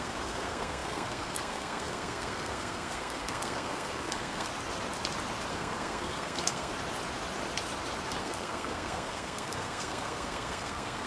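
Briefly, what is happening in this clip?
Steady rain falling, an even hiss with scattered sharper drop ticks.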